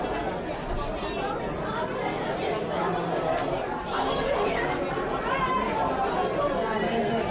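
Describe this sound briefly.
Crowd chatter: many people talking at once in overlapping conversations, a steady babble with no single voice standing out.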